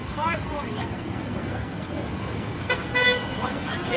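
Steady street and traffic noise with a low murmur of crowd voices, and a short vehicle horn toot, one flat tone, about three seconds in.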